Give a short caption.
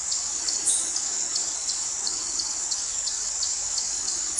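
Steady high trilling of crickets.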